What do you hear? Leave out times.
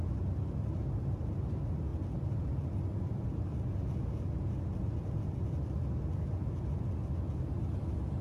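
Steady low cabin noise of a Boeing 777-300 airliner in flight: engine and airflow rumble heard from an economy seat, even and unchanging.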